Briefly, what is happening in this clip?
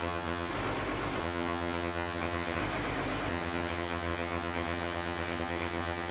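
Sawmill engine running steadily, with a few sharp metal knocks as the log clamps on the carriage are set.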